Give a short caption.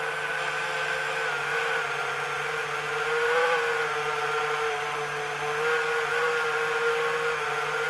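Multirotor drone's motors and propellers whirring steadily, picked up by its onboard camera, the pitch wavering up and down a little as the throttle changes.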